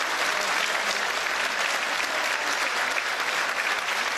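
Theatre audience applauding steadily and loudly, many hands clapping at once.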